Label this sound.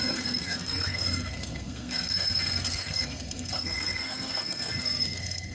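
bicycle bell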